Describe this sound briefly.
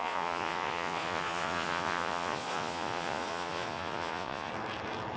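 Loud jet noise from USAF Thunderbirds F-16 fighters in flight, swelling and fading in slow sweeps as they pass.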